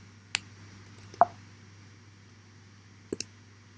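A few scattered computer keyboard key clicks: one about half a second in, a short cluster ending in a louder knock with a brief ring, then a quick pair near the end.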